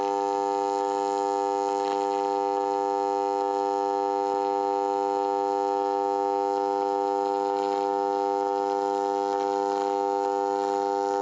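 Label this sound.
welding arc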